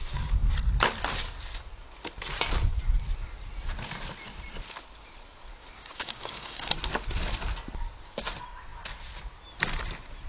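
Irregular sharp knocks and cracks, a second or so apart, with bouts of low rumbling between them.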